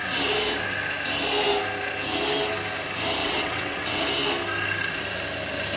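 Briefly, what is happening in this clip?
Saw-blade sharpening machine starting up, its motor running steadily while the grinding wheel strokes against the teeth of a large circular saw blade.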